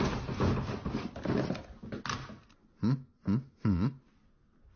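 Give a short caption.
Plastic desk calculators being pulled out of a drawer and set down on a wooden table: a busy, irregular run of thunks and clatters.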